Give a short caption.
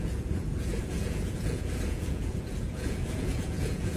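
Freight train of tank cars and gondola wagons rolling past, a steady rumble of steel wheels running on the rails.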